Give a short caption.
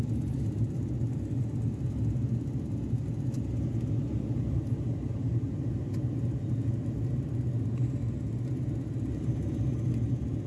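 Steady low drone inside an airliner cabin in flight: engine and airflow noise heard from a window seat.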